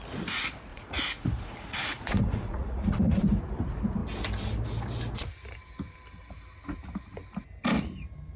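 An aerosol spray-paint can sprayed in four short hisses over the first two seconds. Later a faint steady electric whine with light ticks and one sharp click comes from a 3D scanner's turntable spinning.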